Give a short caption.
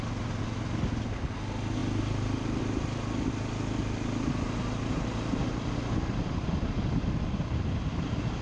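Motorcycle engine running under way, its note shifting a couple of times with the throttle, over a steady rush of wind and road noise on the helmet-mounted microphone.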